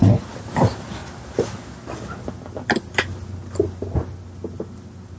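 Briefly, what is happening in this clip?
Scattered small clicks, taps and knocks of vape hardware being handled: an atomizer being unscrewed from an Eleaf iStick TC200W box mod's 510 connection and the mod stood down on the desk.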